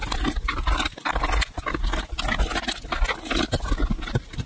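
Irregular small clicks, taps and scrapes of a hand tool and fingers on the plastic housing of a JBL Xtreme 3 speaker, as its battery cover is pried loose to reach the battery.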